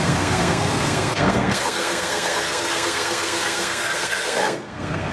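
A steady hiss, then a hand-held power drill's motor whining at an even pitch for about three seconds before it stops.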